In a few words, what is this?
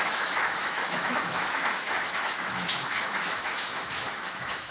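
applause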